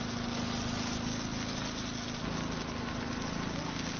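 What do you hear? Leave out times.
A small engine or motor running with a steady hum over a constant hiss.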